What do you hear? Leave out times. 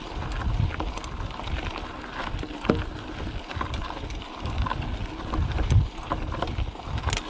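Bicycle ride heard from a camera on the rider or bike: wind buffeting the microphone in low rumbling gusts, with scattered sharp clicks and rattles from the moving bike.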